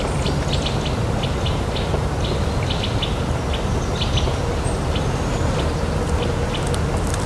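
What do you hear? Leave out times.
Small birds giving short, high chips and ticks in irregular clusters over a steady low background rumble.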